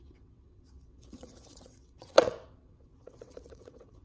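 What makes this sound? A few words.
vacuum cleaner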